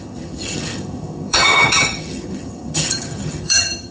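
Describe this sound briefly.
Chopsticks and a metal spoon tossing salad in a glass bowl.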